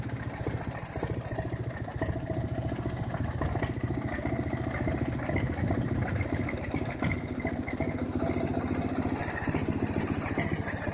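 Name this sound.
tractor engine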